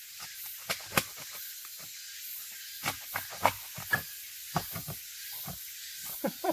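Scattered sharp cracks and snaps as Chinese cork oak bark is pried and peeled from the trunk by hand, over a steady high hiss.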